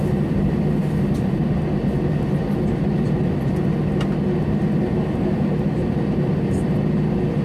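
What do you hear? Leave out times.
Airliner cabin noise while taxiing: a steady hum from the jet engines at idle, with a faint steady high whine, heard from inside the cabin.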